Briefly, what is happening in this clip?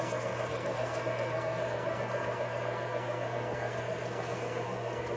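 A steady mechanical hum with a whirring rattle that holds an even level throughout.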